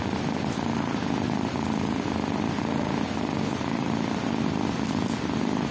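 Kitten purring steadily.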